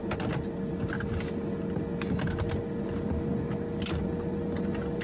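Hands rummaging through bags and belongings in search of scissors: irregular light clicks, taps and rustles of items being moved, over a steady hum.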